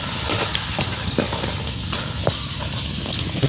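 Metal ladle stirring seafood in a steel wok over a wood fire: irregular clicks and knocks, about two a second, over a steady hiss of the simmering pan.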